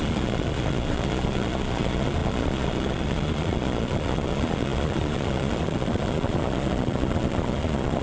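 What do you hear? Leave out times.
Single-engine propeller aircraft's engine and propeller heard from inside the cockpit: a loud, steady drone on final approach.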